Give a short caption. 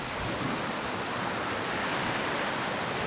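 Ocean surf washing up a sandy beach, heavily overlaid by wind buffeting the microphone, with a couple of louder swells as waves break.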